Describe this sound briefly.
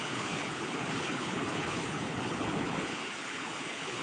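Fast mountain river rushing over rocks: a steady, unbroken whitewater noise.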